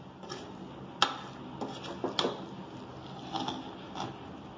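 Metal ladle stirring and scooping cooked rice in a metal pressure cooker pot, with several sharp clinks and knocks of metal on metal, the loudest about a second in.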